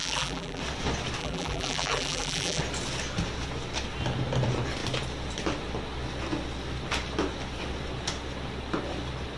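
Sheets of stiff paper being handled, folded and cut with scissors: rustling and crinkling with a few short, sharp snips.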